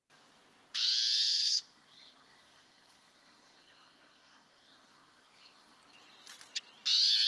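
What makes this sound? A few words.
warbling vireo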